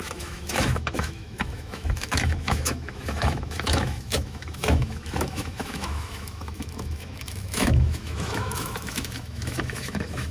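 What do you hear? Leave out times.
Plastic door-panel covering being peeled off its adhesive by hand: crinkling and crackling with irregular sharp snaps.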